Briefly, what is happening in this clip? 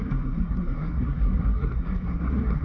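Wind rushing over a bike-mounted GoPro's microphone on a fast downhill road descent: a loud, steady roar.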